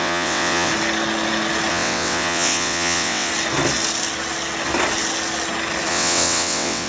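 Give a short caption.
Greenworks 1600 PSI electric pressure washer running with a steady motor hum while its foam cannon hisses out a spray of foam.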